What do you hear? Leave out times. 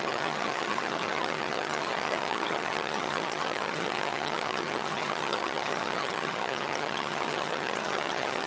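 Shallow mountain stream flowing fast over stones and rippling around rocks, a steady, even sound of running water.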